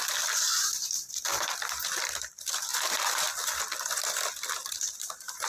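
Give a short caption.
Stiff plastic weaving tape crinkling, rustling and clicking as strips are threaded and pulled through a woven tray by hand, irregular, with a few brief pauses.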